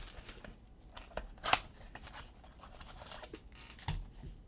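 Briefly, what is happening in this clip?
Trading card packs being torn open by hand: wrappers tearing and crinkling in irregular bursts, with sharp clicks and taps as the packaging and cards are handled.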